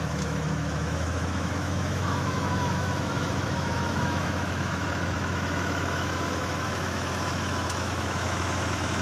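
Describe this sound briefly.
Heavy diesel engines of road-paving machinery, an asphalt paver and a tandem road roller, running steadily with a continuous low drone.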